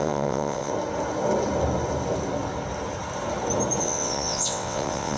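Baby monkey's thin, high-pitched squealing cry, one falling squeal about three and a half seconds in that ends in a sharp upward-then-down sweep, over a steady rumbling noise.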